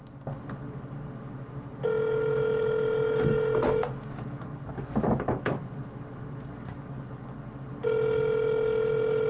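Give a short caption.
Telephone ringback tone heard through a phone on speakerphone.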